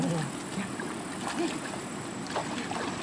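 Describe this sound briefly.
Shallow stream water running.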